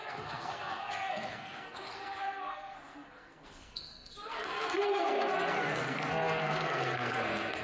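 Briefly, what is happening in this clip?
A basketball dribbling on a hardwood gym floor while players call out on court.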